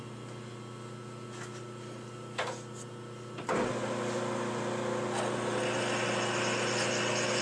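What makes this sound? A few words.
metal lathe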